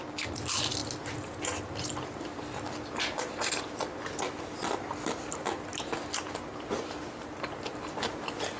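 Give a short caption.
Close-up crunching and chewing of crispy deep-fried chicharon bulaklak (pork ruffle fat): sharp, crackly crunches coming in quick clusters, over a faint steady hum.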